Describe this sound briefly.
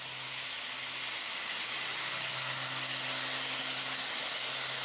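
HO-scale model passenger train running along the track: a steady rolling hiss with a low motor hum.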